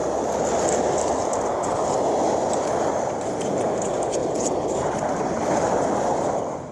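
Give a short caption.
Gulf surf washing onto a sandy beach, mixed with wind buffeting the microphone.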